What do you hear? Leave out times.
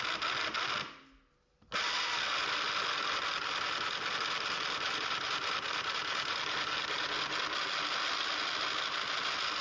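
A 3D-printed 8:1 gearbox driven by a 775 DC motor, running dry with no grease: an unbelievably loud gear whine and grinding that vibrates hard and does not run smoothly.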